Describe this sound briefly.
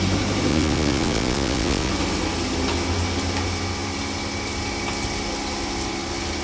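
Metal ladle and wire spider strainer clinking and scraping against a large aluminium wok while pork pieces deep-fry in the oil, with a few sharp clicks over a steady mechanical hum.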